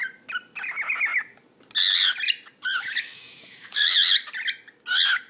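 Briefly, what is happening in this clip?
Cockatiel purring, a near-continuous run of short chattering calls.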